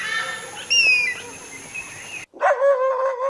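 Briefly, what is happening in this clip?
A small dog, seen as a Pomeranian, gives a string of short, high, whining yelps with gaps between them.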